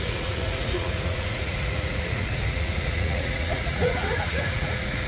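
Steady background noise: a low rumble with hiss, and faint distant voices from about four seconds in.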